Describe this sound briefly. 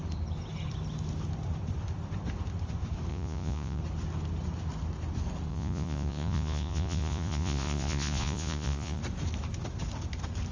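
Hoofbeats of an Oldenburg mare moving around a sand arena, a soft rhythmic thudding of hooves on the footing over a steady low rumble.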